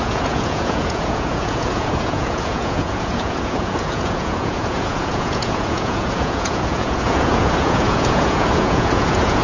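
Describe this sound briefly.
Steady monsoon rain, with scattered sharp ticks of drops striking close by.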